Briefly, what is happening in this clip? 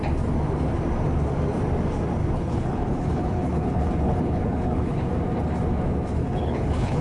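Volvo B7TL double-decker bus heard from inside the lower deck while moving.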